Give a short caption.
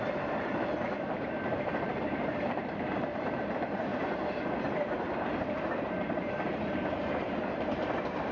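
BNSF freight train rolling past close by: a steady, loud rumble of wheels on the rails with a faint steady hum running through it.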